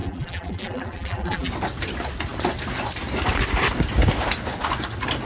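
Piglets eating dry feed: irregular snuffling, chewing and small clicks of snouts in the feed.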